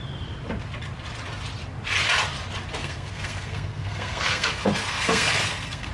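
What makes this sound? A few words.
raking leaves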